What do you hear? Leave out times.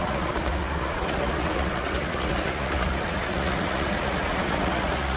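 Miniature 7¼ inch gauge railway train running along the track: a steady rumble of the carriage wheels on the rails, with occasional sharp clicks.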